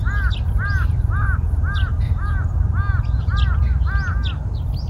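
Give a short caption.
Small birds chirping on and off over a steady low rumble.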